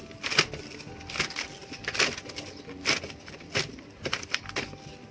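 Red shallots handled and dropped into a bag of glossy paper: irregular light knocks of the bulbs against each other and against the paper, mixed with paper rustling.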